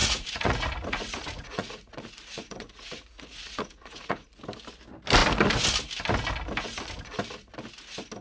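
Foley recreation of a wooden shed being smashed apart: wooden boards cracking and splintering, with objects and debris clattering down. There is a loud crash at the start and another about five and a half seconds in, with smaller cracks and knocks between them.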